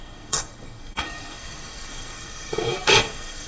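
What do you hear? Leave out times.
Stainless-steel lid of a Cutco wok clanking against the wok's rim as it is set on and lifted off: a few sharp metallic knocks with brief ringing.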